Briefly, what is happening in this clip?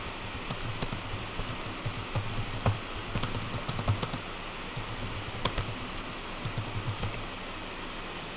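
Typing on a computer keyboard.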